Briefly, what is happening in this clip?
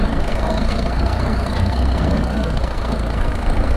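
An engine running steadily as the non-running Farmall H is towed over rough ground.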